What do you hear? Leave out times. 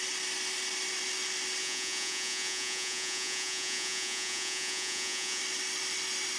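Shop vacuum running steadily with its motor hum as it cleans a rusty truck cab floor.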